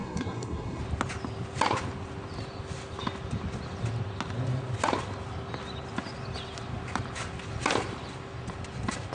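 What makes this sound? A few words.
tennis racket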